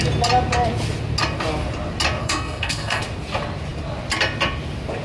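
Hand wrench working a nut on a car's front suspension arm: a string of sharp metallic clinks and clicks at irregular intervals as the wrench is swung and reset on the nut.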